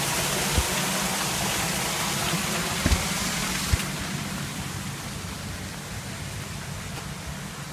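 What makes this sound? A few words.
waterfall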